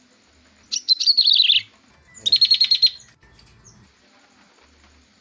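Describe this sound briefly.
Prenjak tebu (yellow-bellied prinia) call played as a lure.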